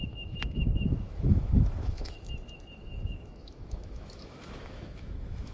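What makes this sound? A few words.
bird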